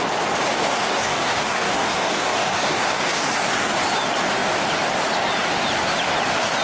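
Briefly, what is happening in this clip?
Steady wash of ocean surf.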